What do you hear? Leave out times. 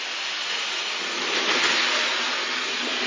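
Rivarossi HO-scale model of a Norfolk & Western Y6b 2-8-8-2 steam locomotive running on its own around a test track. Its electric motor and gears whir steadily while the wheels rattle on the rails. The sound swells and eases a few times as the engine goes round the oval.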